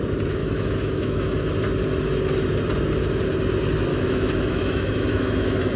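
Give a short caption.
CLAAS Mega 204 combine harvester running steadily while harvesting corn: a continuous engine and threshing-machinery drone with a constant held tone through it.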